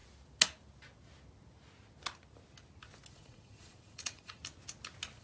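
Scattered metallic clicks and taps from a Rock River Arms .308 tactical rifle as its magazine is handled and checked for seating. There is one sharper click about half a second in, another a little past two seconds, and a quick run of smaller clicks in the second half.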